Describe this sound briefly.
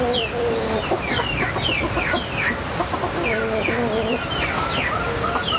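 Chickens clucking among many small birds chirping in quick, short downward notes.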